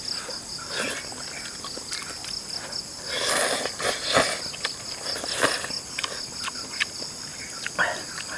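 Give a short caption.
Noodle eating close to the microphone: irregular slurps and mouth noises.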